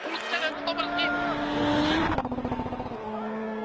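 Rally car engine at high revs passing by. Its note climbs slightly and is loudest about two seconds in, then drops to a lower steady note as it goes away. A voice is heard at the start.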